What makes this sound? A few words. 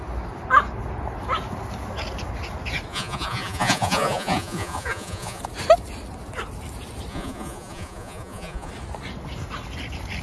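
dog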